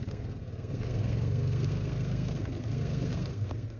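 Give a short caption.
Golf cart driving along a rough dirt trail, its motor giving a low steady hum that swells and eases as it speeds up and slows.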